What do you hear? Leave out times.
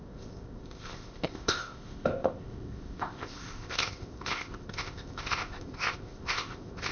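Food-prep handling sounds: scattered knocks, taps and clicks of ingredients and utensils against a wooden cutting board and a glass measuring jug.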